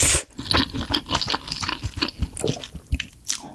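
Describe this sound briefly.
Instant stir-fried noodles being eaten close to the microphone: loud bursts of slurping a handful of times, with quieter wet chewing between and a few brief pauses.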